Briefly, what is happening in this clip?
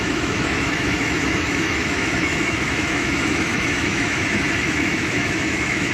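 Diesel-hauled passenger train running past along the platform.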